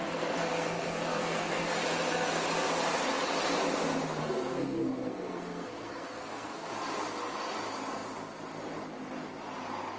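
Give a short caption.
Chiltern Railways Class 168 Clubman diesel multiple unit pulling away from the platform and passing close by, its underfloor diesel engines building to a loud, steady hum.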